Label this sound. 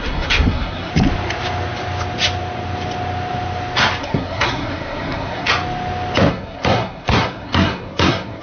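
mallet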